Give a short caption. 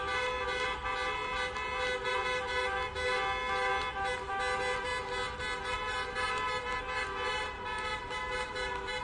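Many car horns honking at once at several pitches, held and overlapping in a continuous din over the low rumble of traffic: a honking protest of cars.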